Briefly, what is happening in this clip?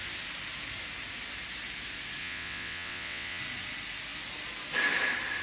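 Steady industrial hall noise, a constant even rush of machinery.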